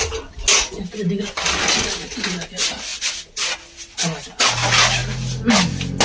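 Plastering work: irregular scraping strokes and sharp clinks of a hand tool against a pan of plaster mix, with one loud clack under a second in. A low hum joins near the end.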